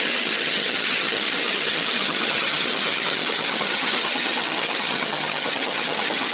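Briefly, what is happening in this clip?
Stone-crushing plant running.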